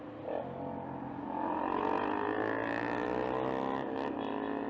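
Small motorcycle engine accelerating, its pitch rising over the first couple of seconds and then holding steady as the bike runs on.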